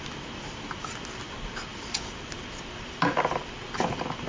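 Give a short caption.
Scattered plastic clicks and taps of hands handling a hinged clear plastic Play-Doh mold and plastic Play-Doh tubs while pressing yellow and pink Play-Doh into the mold, about half a dozen distinct knocks with quiet handling between them.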